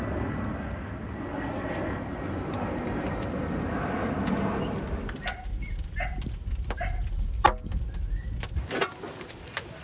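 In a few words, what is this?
sizzling pan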